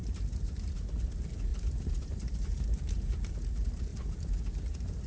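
Burning wood logs crackling: a steady low rumble of flames with frequent sharp snaps and pops, and one louder pop at the very end.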